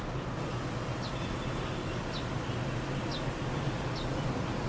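Steady low hum of an electric stand fan, with a short, high, falling chirp repeating about once a second over it.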